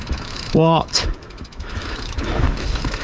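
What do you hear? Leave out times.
Mountain bike riding down rough technical singletrack: tyres and frame clattering and knocking over roots and rocks, with a low rumble throughout.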